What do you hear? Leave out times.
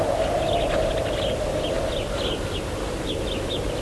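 Small birds chirping in a quick, irregular stream over a steady rushing background that swells and fades.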